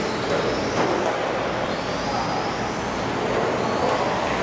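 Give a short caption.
1/10-scale electric Vintage Trans Am RC sedans racing on a carpet track: their brushless motors whine, rising and falling again and again as the cars accelerate and brake, over a steady rushing noise.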